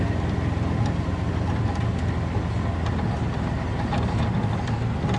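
Tomcar off-road buggy driving over a rough, rocky dirt track, heard from inside its cab: a steady low engine rumble with a few light knocks and rattles from the ride.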